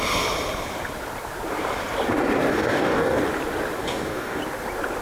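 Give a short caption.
African elephants wading and swimming, sloshing and splashing through the water.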